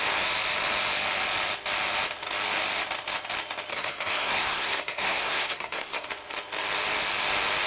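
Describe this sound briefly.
Washing machine universal motor, fed from a microwave oven transformer, running flat out with heavy arcing at its brushes: a loud, harsh, crackling running noise.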